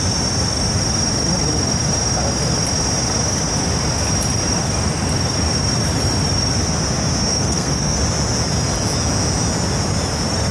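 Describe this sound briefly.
Steady, high-pitched drone of an insect chorus, with a low rumble underneath.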